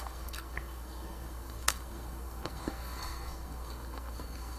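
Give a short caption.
Close-up mouth sounds of someone chewing a peanut butter and jam sandwich: irregular soft smacks and clicks over a steady low hum.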